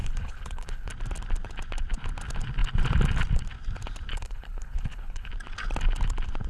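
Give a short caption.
Mountain bike rattling and clattering over roots, rocks and dirt on a fast technical trail descent: a continuous run of small knocks and rattles.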